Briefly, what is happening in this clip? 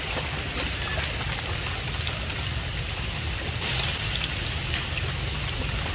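Outdoor ambience: a steady low rumble, a faint high-pitched buzz that comes and goes, and a few faint clicks.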